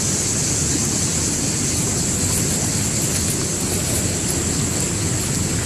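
Steady outdoor background of a shallow river running over stones, with a steady high hiss above it.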